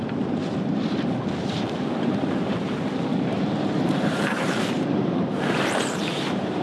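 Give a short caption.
Wind on the microphone and sea rushing past the hull.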